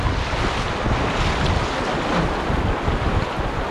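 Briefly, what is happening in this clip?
Rushing whitewater around a canoe running a rapid, with wind buffeting the microphone.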